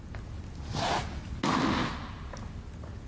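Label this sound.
baseball mitt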